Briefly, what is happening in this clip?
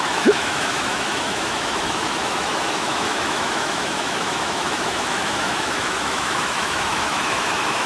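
Heavy rain falling steadily.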